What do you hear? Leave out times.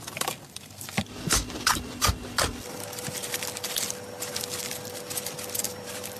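Hands squeezing, poking and stretching slime, which makes bursts of sharp sticky clicks and pops with quieter stretches between them.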